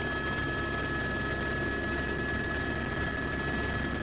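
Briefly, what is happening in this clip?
Helicopter turbine engine and rotor running steadily, heard from inside the cabin, with a steady high whine over the rotor noise.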